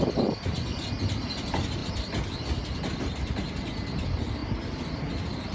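ScotRail Class 365 electric multiple unit running slowly past into the platform. Its wheels make a steady low rumble on the rails, with a few sharp clicks.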